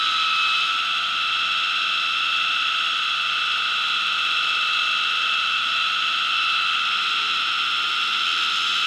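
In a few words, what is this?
grinder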